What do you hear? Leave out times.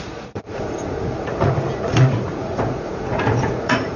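Metal parts of a kerosene lamp knocking and rattling as its cylindrical chimney housing is tilted back off the fuel tank, with a few sharp clanks.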